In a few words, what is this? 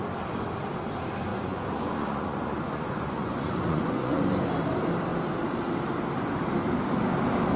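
traffic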